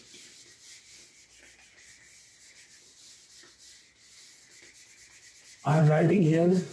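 Handheld whiteboard eraser wiping across a whiteboard: a faint, steady scratchy rubbing. Near the end a man's voice sounds loudly for about a second.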